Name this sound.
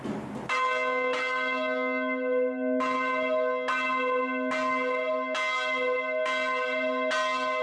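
church bell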